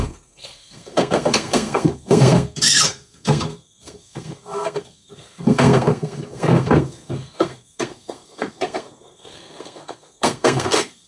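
Hard plastic knocks, clatters and scrapes as an embroidery unit is slid onto and fitted to the bed of a computerized embroidery machine. The sounds come in short irregular clusters, with a brief high-pitched squeak about two and a half seconds in and a sharp click at the end.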